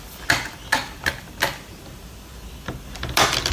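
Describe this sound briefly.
A run of sharp plastic clicks and taps, about a dozen in irregular clusters.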